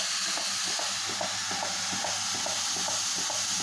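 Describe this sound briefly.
Single-disc rotary floor scrubber running on wet paving blocks: a steady motor hum under the wet swishing of the brush, with a regular ticking throughout.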